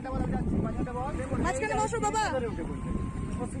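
People's voices talking over a steady low background rumble, with a brief held high note near the end.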